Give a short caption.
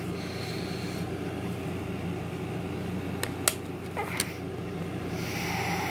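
Clear plastic DVD disc trays handled by hand.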